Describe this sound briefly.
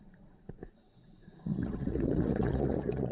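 Scuba diver breathing through a regulator underwater.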